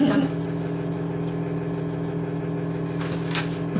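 Steady machine hum made of several level tones. A short vocal sound comes right at the start, and a faint brief rustle about three seconds in.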